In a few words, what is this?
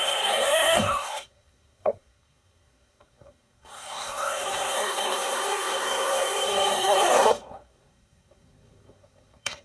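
drill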